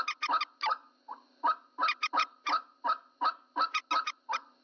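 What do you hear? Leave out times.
Common moorhen calls from a bird-lure recording.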